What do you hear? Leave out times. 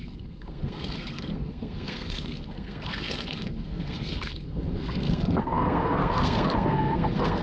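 A small boat moving across shallow water: a low motor rumble, water splashing at the hull in repeated short hisses, and wind on the microphone.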